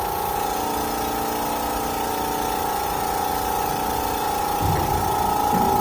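Portable electric suction machine's pump running with a steady whirring hum, its suction set to 100 to 150 mmHg. A brief rustle and knock about four and a half seconds in as the catheter tubing is handled.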